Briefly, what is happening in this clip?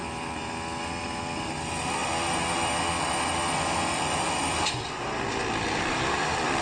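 Motocross bike engines at full race revs, heard from a camera riding on the bike, the pitch climbing and falling as the rider works the throttle and gears.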